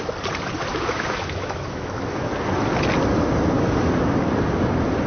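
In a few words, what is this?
wind and waves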